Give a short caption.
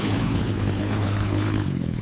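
Small youth quad-bike (ATV) engines buzzing and revving as the machines ride past on a dirt track, their pitch rising and falling with the throttle.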